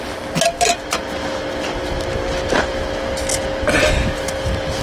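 A few light clinks and knocks of a metal can and glass jars being handled, the sharpest in quick succession about a second in and softer ones later, over a faint steady hum.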